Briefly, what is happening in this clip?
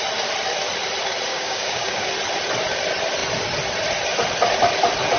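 Horizontal band sawmill running, its blade sawing along a large log as the saw head travels on its rail: a steady mechanical running noise.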